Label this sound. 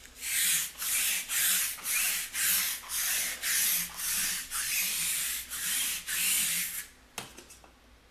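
rubbing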